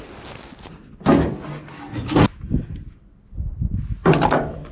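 Hands working on an old diesel tractor's engine bay and battery: a few dull clunks and knocks among softer handling noise, with a short break about three seconds in.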